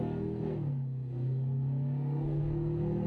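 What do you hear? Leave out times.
Turbocharged 2.5-litre boxer four of a 2011 Subaru Impreza WRX STI A-Line, heard from inside the cabin, accelerating hard in its high-boost mode.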